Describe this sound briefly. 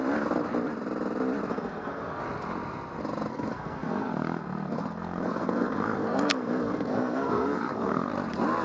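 Yamaha YZ 250 dirt bike engine on the move, its pitch rising and falling constantly as the throttle is worked on and off, with a couple of sharp knocks.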